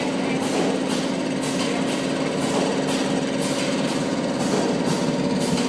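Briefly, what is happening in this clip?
Automatic box gluing and sealing machine running.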